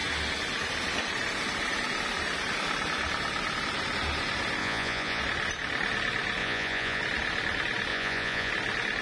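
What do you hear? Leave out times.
Band sawmill blade cutting lengthwise through a waru gombong log.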